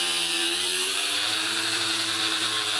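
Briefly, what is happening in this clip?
Electric angle grinder with a sanding disc running continuously against a wooden tabletop: a steady motor whine over the hiss of the disc abrading the wood. The pitch wavers and dips now and then as the disc bites.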